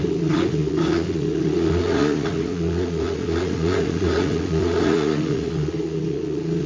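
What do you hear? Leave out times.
1994 Suzuki DR125's single-cylinder four-stroke engine running loud through a muffler rusted open with a big hole, the exhaust blowing out unsilenced.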